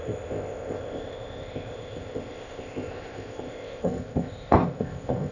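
Steady low hum and hiss with a thin, steady high-pitched whine. A few short, soft sounds come near the end.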